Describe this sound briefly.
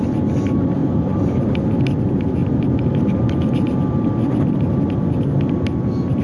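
Cabin noise inside a Boeing 787-9 descending on approach: a steady low rumble of airflow and engines, with a steady tone above it and a fainter whine that slides up and down in pitch a few times, and scattered light rattles.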